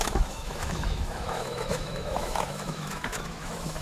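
Skateboard wheels rolling on the concrete of a skatepark bowl: a steady low rumble with scattered sharp clacks, the loudest just after the start.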